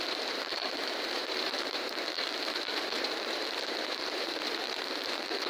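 Light rain: many irregular raindrop taps over a steady hiss, with a faint steady high-pitched tone underneath.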